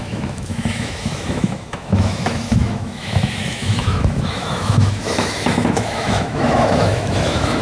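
A couple kissing, with heavy, irregular breathing and a few short sharp kissing or movement sounds; one knock-like sound comes near the end.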